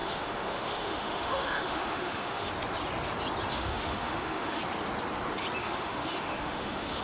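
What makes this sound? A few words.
songbird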